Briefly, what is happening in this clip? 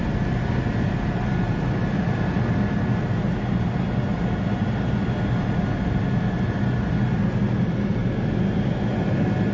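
Helicopter engine and rotor running steadily, heard from inside the cabin: a loud, unchanging low drone with a faint whine above it.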